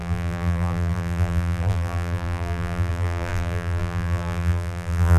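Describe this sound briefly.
Car engine running with a steady low drone.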